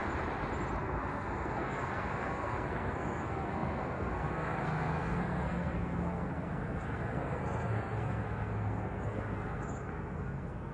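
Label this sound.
diesel locomotive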